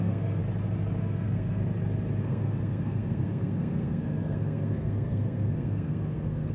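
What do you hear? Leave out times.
Ferry boat's engine running steadily under way: a loud, constant low drone.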